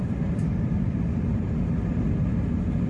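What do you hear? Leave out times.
Steady low rumble of a jet airliner's engines and airframe, heard inside the cabin as the plane rolls on the runway.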